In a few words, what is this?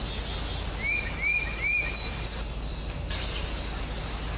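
insects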